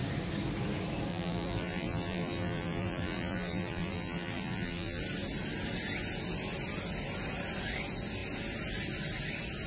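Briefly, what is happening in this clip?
A steady rushing hiss with a thin high whine over it.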